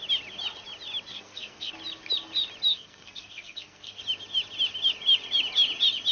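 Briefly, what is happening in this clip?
Muscovy ducklings peeping.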